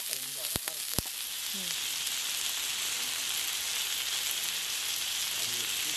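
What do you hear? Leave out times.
Beef steak searing in a hot skillet beside asparagus and mushrooms.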